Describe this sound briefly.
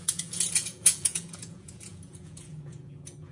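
Metal cutlery clinking against itself and against ceramic plates as it is handled and set down. Light scattered clinks come first.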